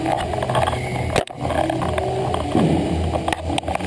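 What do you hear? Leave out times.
Indoor ice rink din during a youth hockey game: a steady low hum with skates scraping on the ice, broken by a few sharp knocks as the goal camera is handled and settled.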